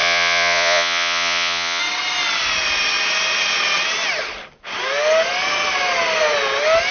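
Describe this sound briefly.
Cordless drill/driver driving screws into wood: the motor whines in long runs, its pitch sagging and recovering under load.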